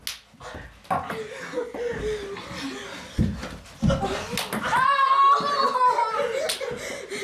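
A few sharp clicks and smacks of ping pong balls striking walls and bodies, with a couple of dull thumps, amid boys' yelling and laughter.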